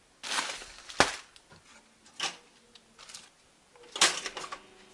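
Handling noises: a few rustles and sharp knocks. Then bread slices are dropped into a four-slice stainless steel toaster and its lever is pushed down with a loud clack about four seconds in, followed by a faint steady hum as the toaster starts heating.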